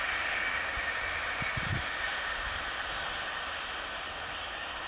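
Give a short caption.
Electric multiple unit passing at speed and pulling away, its running noise with a faint steady whine fading gradually as it recedes.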